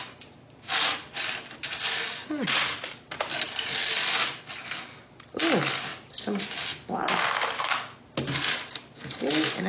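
Small plastic LEGO bricks clattering as a hand rakes through a pile on a tabletop and sorts them, in repeated bursts of rattling clicks, the longest about three and a half seconds in.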